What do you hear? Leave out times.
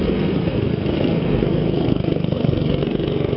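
Go-kart engine heard from the kart's own onboard camera, running hard, its pitch rising and falling again and again as the driver accelerates and lifts through the corners.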